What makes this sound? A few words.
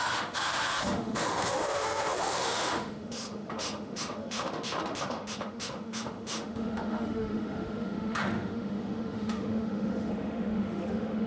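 cordless ratchet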